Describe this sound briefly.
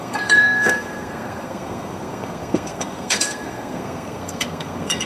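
Steel lock washer and bearing nut on a truck's front axle clinking as they are worked into place by hand.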